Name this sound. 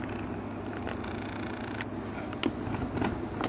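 hum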